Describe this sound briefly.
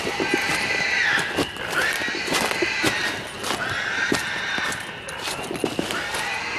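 A hog bay: hunting dogs holding a wild sow at bay.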